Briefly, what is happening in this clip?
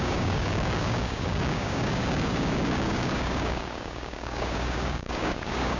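Loud, steady rushing noise from the UMX Radian's onboard FPV camera audio: wind and the electric motor and propeller, carried over a noisy analog video link.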